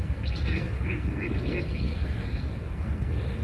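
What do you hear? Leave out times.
Distant shouts and calls from footballers across the pitch, faint and scattered, over a steady low rumble.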